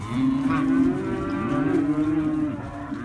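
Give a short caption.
A mob of young cattle mooing and bellowing, many calls overlapping with no break.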